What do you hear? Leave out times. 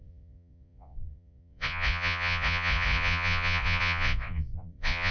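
Typing on a KiiBOOM Loop65 aluminium 65% mechanical keyboard with KiiBOOM Matcha Latte linear switches and dye-sub PBT Cherry-profile keycaps.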